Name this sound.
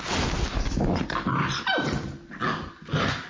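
puppy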